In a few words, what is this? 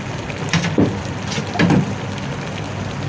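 spoon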